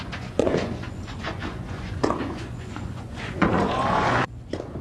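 Tennis rally on a clay court: the racket strikes the ball every second or so, starting with the serve. Near the end a louder burst of noise lasts about a second and cuts off suddenly.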